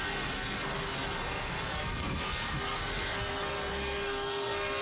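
A convoy of lorries drives past with engines running, and a long steady air-horn note comes in about three and a half seconds in.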